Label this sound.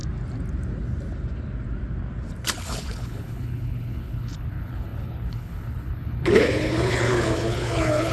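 RC boat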